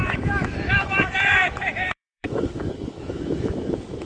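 Players shouting on the cricket field for about two seconds, cut off suddenly. Then wind buffeting the microphone over the open-ground background.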